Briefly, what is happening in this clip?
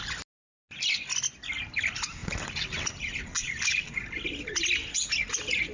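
A cage of budgerigars chirping together, a dense run of quick high chirps.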